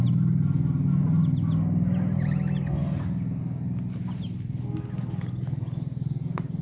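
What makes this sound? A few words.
duckling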